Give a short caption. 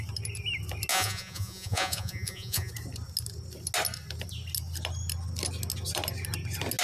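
Small steel open-end wrench clicking and clinking against a lawn tractor's battery terminal bolt as the cable is tightened, in scattered sharp taps.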